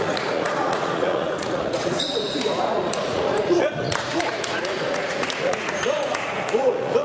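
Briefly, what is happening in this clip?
Table tennis balls clicking off bats and tables, many short irregular hits from several tables at once, over steady indistinct chatter in a large sports hall.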